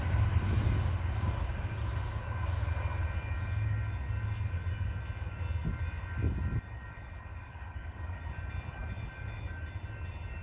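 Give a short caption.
Union Pacific double-stack container freight train rolling past close by.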